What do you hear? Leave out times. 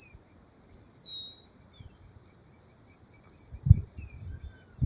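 Steady, high-pitched insect trilling with a rapid pulse, running continuously.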